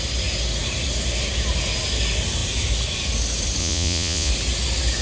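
Steady high-pitched hiss of outdoor ambience, with an uneven low rumble underneath.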